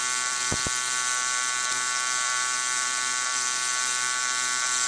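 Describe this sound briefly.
Aluminum being TIG welded: the AC arc buzzes steadily as the molten pool is built up and filler rod is tapped in.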